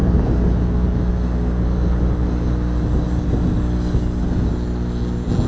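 Electric motor and propeller of a HobbyKing Yak-12 foam RC model plane, a steady hum at one pitch that stops near the end.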